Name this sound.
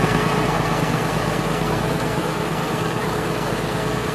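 tractor engine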